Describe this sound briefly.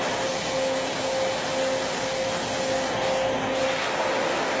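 CNC router running and cutting wood: a steady high whine from the spindle over a loud hiss.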